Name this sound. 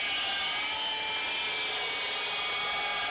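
circular saw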